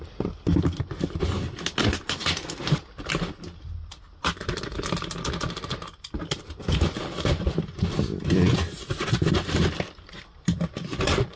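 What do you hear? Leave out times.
Box cutter slicing through packing tape on a cardboard box, with scraping, tape tearing and the cardboard knocking and rustling in the hands.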